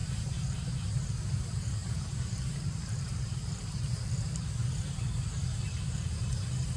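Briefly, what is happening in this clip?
Outdoor ambience: a steady low rumble under insects chirring at a high pitch.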